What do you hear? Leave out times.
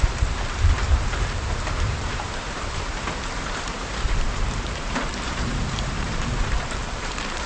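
Steady rain falling, with many small drops ticking.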